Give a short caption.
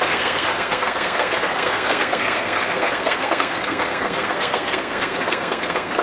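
A large indoor audience applauding.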